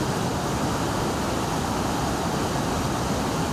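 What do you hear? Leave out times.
Brooks Falls, a low, wide river waterfall, rushing steadily: an even, unbroken wash of water noise that does not change.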